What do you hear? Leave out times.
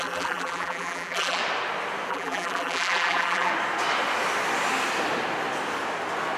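Ice hockey game sounds in an arena: skates and sticks on the ice under a steady wash of rink noise.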